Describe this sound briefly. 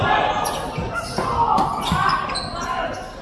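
Futsal ball being kicked and bouncing on the hard court, a string of sharp knocks at uneven intervals, with players shouting. Both echo in a large indoor hall.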